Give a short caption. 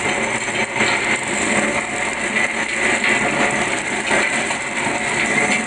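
Homemade stone crusher driven by an electric motor through V-belts, running and grinding gravel fed into its hopper.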